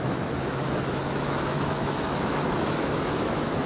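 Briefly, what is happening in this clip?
Motorcycle engine running steadily at cruising speed, heard from the riding bike, under a heavy rush of wind and road noise.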